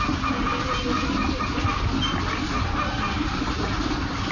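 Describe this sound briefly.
A steady, even mechanical drone, like a distant motor running, with a few short high chirps scattered over it.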